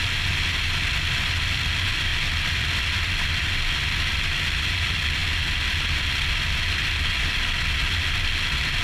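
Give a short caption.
Nissan Skyline R34 cruising steadily at highway speed, heard from a camera mounted outside the car: a constant low rumble of engine and tyres under a steady rush of wind on the microphone.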